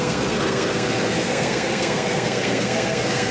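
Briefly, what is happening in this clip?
Johnston truck-mounted road sweeper at work: a steady engine and suction-fan drone with a constant whine over it, while its rotating gutter brushes sweep up loose road chippings.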